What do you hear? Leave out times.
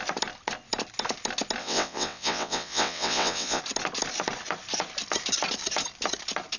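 Cleavers chopping herbs on round wooden chopping blocks, more than one knife going at once.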